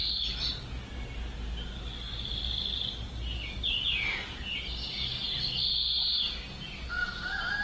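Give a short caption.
Nightingale singing.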